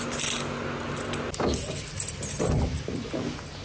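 A bunch of keys jingling as they are picked up from a basket, with more jingling around two seconds in. Two dull thumps come about a second and a half and two and a half seconds in.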